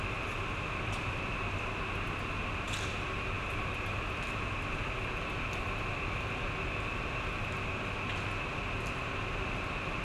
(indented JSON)
{
  "title": "bus terminal, Trieste, Italy - bus leaving station",
  "date": "2013-09-07 19:45:00",
  "description": "Trieste bus termial near main station, a bus is leaving the terminal, buzz of electrical devices and aircon.\n(SD702, AT BP4025)",
  "latitude": "45.66",
  "longitude": "13.77",
  "altitude": "10",
  "timezone": "Europe/Rome"
}